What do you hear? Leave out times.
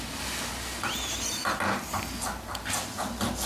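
Handling sounds of a precision screwdriver backing out small phone screws and tweezers picking them out: light scraping and rubbing with a scatter of sharp clicks of metal tool on screw and frame.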